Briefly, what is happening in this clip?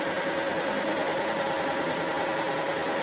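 Electric fan running: a steady motor hum and whir with a few constant tones, unchanging throughout.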